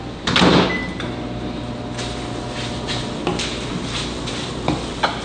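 A microwave oven door shut with a single knock about half a second in, followed by the oven running with a low steady hum. A few light clinks of cookware come near the end.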